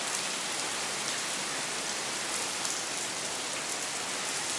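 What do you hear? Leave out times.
Steady rain falling on wet stone paving.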